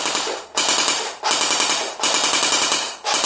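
D|Boy D90 P90-style electric airsoft gun firing on full auto in about five short bursts, its gearbox cycling rapidly. It is heard close up, with the gearbox right beside the ear.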